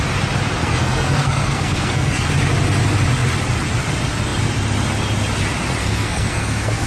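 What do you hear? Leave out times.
Heavy rain on a city street: a steady hiss of rain and tyres on the wet road, with the low rumble of passing cars and other traffic.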